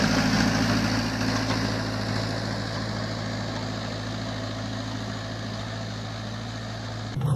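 Compact tractor engine running steadily while pulling a plow through the soil, slowly getting quieter. About seven and a half seconds in, the sound cuts abruptly to a different small tractor's engine.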